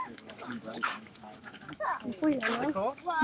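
Voices of people talking as they walk, with a louder drawn-out voice near the end.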